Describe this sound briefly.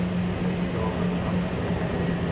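Cockpit noise of a Cessna Citation 501 on final approach: a steady rush of airflow and its twin Pratt & Whitney JT15D turbofans, with a steady low hum.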